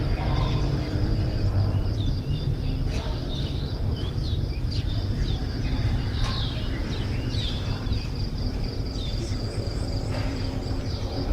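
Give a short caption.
Morning outdoor ambience: a steady high insect trill with many short bird chirps scattered over it, above a low background rumble.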